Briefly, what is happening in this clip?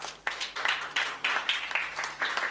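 Audience applause: many hands clapping in a dense patter that starts suddenly and carries on steadily.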